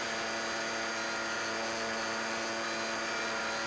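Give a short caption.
Electric motor and propeller of an FPV model aeroplane running steadily in flight.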